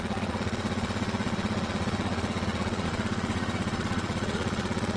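Small engine of a ride-on kiddie train running steadily close by, with a fast, even pulse.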